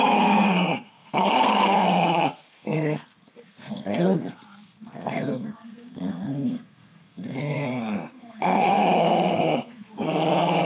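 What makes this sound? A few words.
dog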